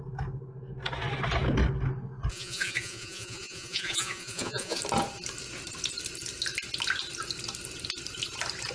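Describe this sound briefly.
Tap water running into a small bowl while eggs are rinsed under it by hand.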